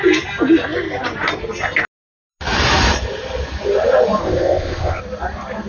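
Women laughing and talking indistinctly, broken off about one and a half seconds in by an abrupt half-second drop to dead silence. It is followed by a short burst of hiss and then low, indistinct voices.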